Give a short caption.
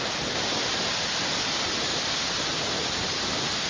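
Water pouring through a dam's open crest gates and down the spillway.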